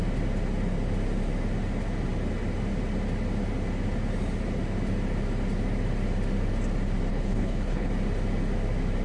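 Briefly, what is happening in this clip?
Steady low outdoor background rumble that holds even, with no swelling roll of thunder.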